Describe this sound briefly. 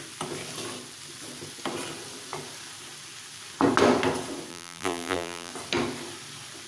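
A spatula stir-frying cabbage rice in a frying pan.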